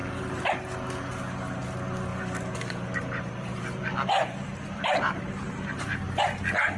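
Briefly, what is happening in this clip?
Dog barking in short, sharp barks, about eight of them, some in quick pairs, over a steady low hum.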